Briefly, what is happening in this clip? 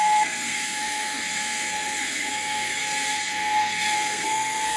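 MOOSOO cordless stick vacuum running, a steady high motor whine over the hiss of suction.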